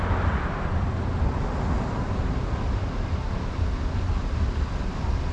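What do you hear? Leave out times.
Steady low rumble of road and engine noise from a car moving slowly in city traffic.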